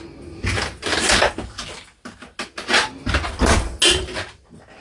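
Caravan door and cupboard fittings being handled: clicks and knocks of a door being shut and a cupboard being opened, with two sharp thuds about three-quarters of the way in.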